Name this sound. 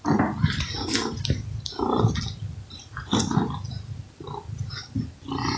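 cat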